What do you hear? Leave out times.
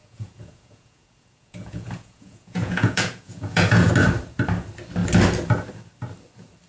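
Hand-tightening the grub screw on a stepper motor's belt pulley, with irregular clicks and clatter of metal parts being handled. The noises come in two spells.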